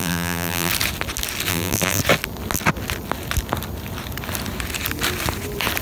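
Phone being handled and propped up on dry grass: a scatter of sharp clicks and crackles on the microphone, thickest about one and a half to three and a half seconds in.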